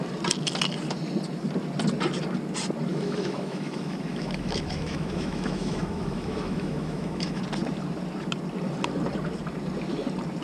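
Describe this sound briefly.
A fishing boat's engine runs steadily while wind buffets the microphone in gusts, with scattered small clicks and taps from handling the baitcasting rod and reel.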